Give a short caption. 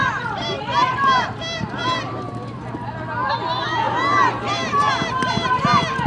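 High-pitched voices yelling in short, repeated shouts through most of the run, with the faint thud of a galloping horse's hooves on arena dirt.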